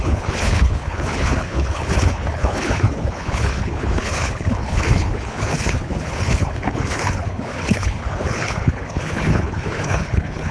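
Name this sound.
wading footsteps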